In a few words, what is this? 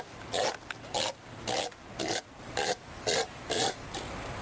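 sea lion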